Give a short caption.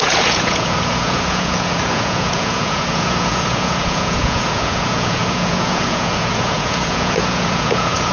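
Steady low engine hum over open water.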